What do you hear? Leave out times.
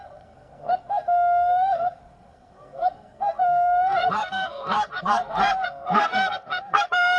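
Canada geese honking.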